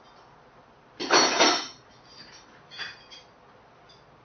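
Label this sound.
cupboard door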